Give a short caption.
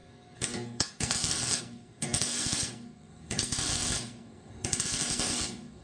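Wire-feed (MIG) welder laying short stitch welds on thin, rusty sheet steel.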